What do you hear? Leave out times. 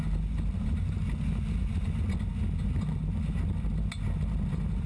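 Four-cylinder dirt-track race car engine running hard, heard loud from inside the cockpit, with a few short knocks from the car on the rough dirt track.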